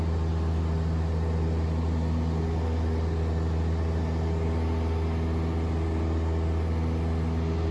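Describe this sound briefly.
Cessna 172's piston engine and propeller droning steadily, heard from inside the cabin, with a strong low hum that holds the same pitch throughout.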